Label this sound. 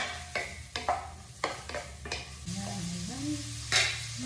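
frying shrimp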